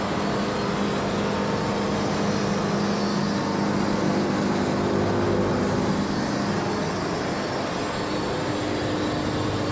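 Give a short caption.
Wood-Mizer LT70 band sawmill making a cut along a Kentucky coffee tree log. The blade is sawing through the wood while the mill's engine runs steadily under load, giving a continuous mechanical drone with a few steady tones that swell and fade.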